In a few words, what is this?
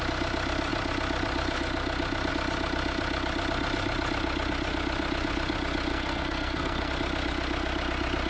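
tractor engine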